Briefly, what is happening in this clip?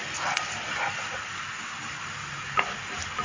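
Chopped onion and tender artichoke stems sizzling in hot oil in a frying pan, with a steady hiss, while a wooden spoon stirs them, giving a few light knocks and scrapes against the pan.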